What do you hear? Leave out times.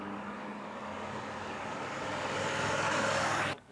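Street traffic with a motorcycle approaching.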